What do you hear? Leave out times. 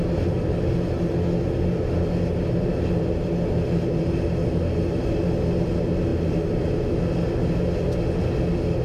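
ATR 72-500's Pratt & Whitney Canada PW127 turboprop engines and propellers running while the aircraft taxis, heard inside the cockpit as a steady, even drone of several low tones.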